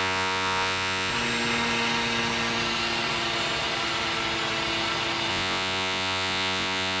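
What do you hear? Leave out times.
A handheld rotary tool with a felt polishing bob runs at high speed, buffing a chrome guitar tuning machine: a steady high whine over a hiss.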